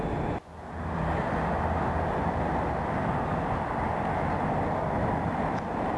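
Steady street traffic noise with no speech, briefly dropping out about half a second in.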